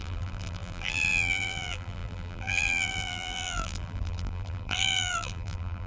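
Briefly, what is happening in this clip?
Orange tabby cat meowing over and over in a high, cute voice.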